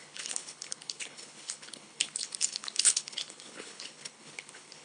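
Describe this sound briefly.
Soft scattered clicks and crackles of a small MAOAM apple chew being picked out of its paper wrapper with the fingers and chewed.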